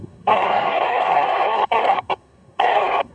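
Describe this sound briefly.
Mobile VHF FM transceiver's speaker hissing with static in repeated bursts that cut in and out abruptly, as the squelch opens and closes on a weak, fading signal.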